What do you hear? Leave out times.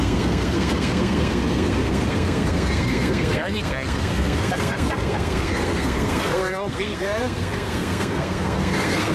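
Freight cars of a mixed freight train rolling past at close range: a steady loud rumble of steel wheels on rail with the rattle of noisy gondolas. A few sharp clanks ring out.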